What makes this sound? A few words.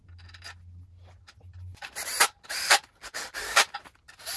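ratchet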